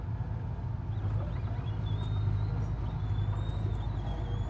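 Small Komatsu crawler dozer's diesel engine running steadily under load as it pushes soil, with a thin high squeal wavering above it from about halfway through and a few faint clinks.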